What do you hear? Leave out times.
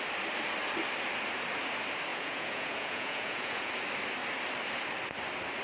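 Heavy rain pouring down steadily on corrugated sheet roofing.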